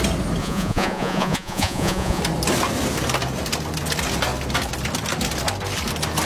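Twin-shaft industrial shredder running with a steady low hum while its toothed blades crush and tear a painted metal part, giving dense cracking and crunching.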